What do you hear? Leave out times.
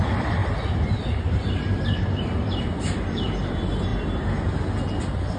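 Outdoor ambience.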